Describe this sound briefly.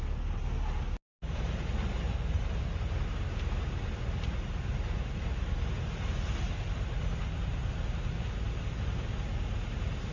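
Loaded truck's diesel engine and tyre noise heard from inside the cab while cruising on a highway, a steady low drone.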